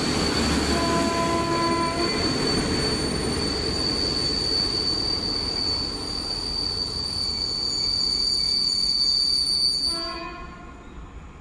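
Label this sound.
passenger train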